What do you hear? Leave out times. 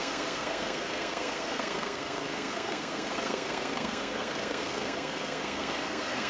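Eurocopter EC135 medical helicopter running on the ground with its rotor turning, a steady rotor and turbine noise.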